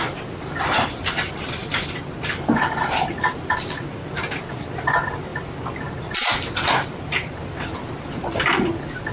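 Handling noises: rustling, scraping and small clicks at irregular intervals, with one sharper rip or knock about six and a half seconds in, as a camera and its straps are adjusted by hand.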